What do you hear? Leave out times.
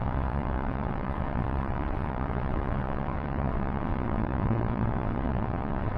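Car driving at freeway speed: steady road and tyre noise.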